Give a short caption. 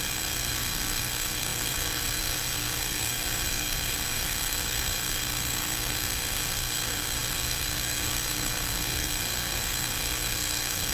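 Steady electrical hum and buzz with many evenly spaced overtones, starting abruptly and holding unchanged throughout.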